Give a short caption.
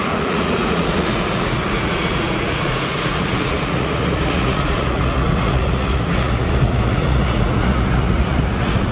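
Boeing 777-200ER's twin Rolls-Royce Trent 892 turbofans at takeoff thrust: a loud, steady jet roar through the takeoff roll, lift-off and climb-out.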